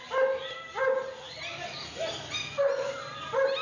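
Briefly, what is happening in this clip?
Dogs barking and yipping over and over, about nine short, high-pitched calls in quick succession.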